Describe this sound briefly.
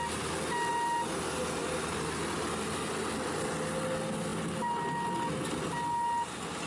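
Bobcat T650 rubber-track skid steer's Kubota diesel running as the machine drives and turns on gravel.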